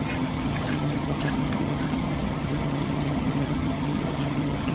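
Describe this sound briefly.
Tortilla chips being chewed.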